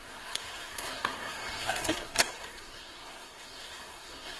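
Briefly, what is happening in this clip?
Aluminium top cover of an engine's supercharger being worked loose and lifted off by hand.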